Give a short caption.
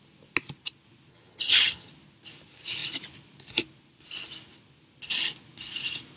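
Tarot cards sliding against each other and across a tabletop as they are drawn and laid out: a few short papery swishes and light taps.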